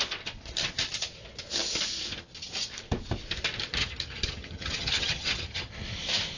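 A paper protective wrap being peeled off a tablet, with soft rustling and crinkling, then light clicks and taps as the tablets are handled and set down on their boxes.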